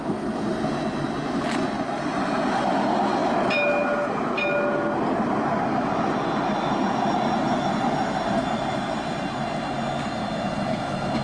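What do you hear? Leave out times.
Alstom Citadis tram rolling past on its rails.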